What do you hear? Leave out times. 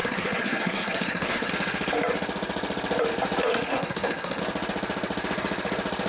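Frontier OS23 portable band sawmill running on its small engine.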